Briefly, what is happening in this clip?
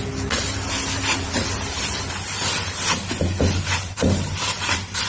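Gloved hands punching down and kneading risen yeast dough in a plastic bowl: crinkling of the plastic gloves, soft squishing and irregular thumps and knocks against the bowl. The sound drops out abruptly several times.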